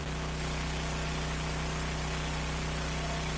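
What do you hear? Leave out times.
A 15 HP 420cc single-cylinder gas engine running at steady speed, driving the pressure washer pump, with water jetting from the gun into a plastic bucket.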